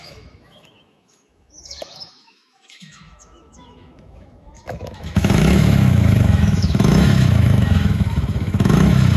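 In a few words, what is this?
motorcycle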